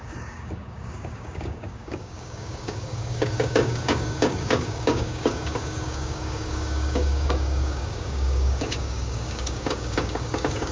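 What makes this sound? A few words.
heat pump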